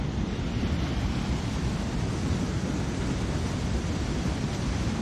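Swollen, fast mountain river rushing over rock rapids: a steady, loud rush of white water.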